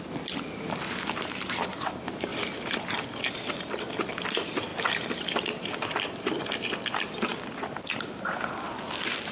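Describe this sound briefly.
Close-miked eating: crisp bites and chewing, with many sharp, irregular crunches, of crunchy snack food including a toasted sandwich with an egg-and-cabbage filling.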